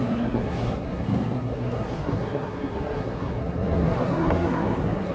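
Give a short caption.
Powerboat engines running through choppy inlet water, mixed with surf and wind noise on the microphone.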